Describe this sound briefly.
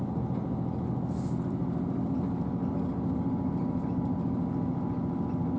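Inside a Class 158 diesel multiple unit under way: the steady drone of its underfloor diesel engine and transmission over the rumble of wheels on rail.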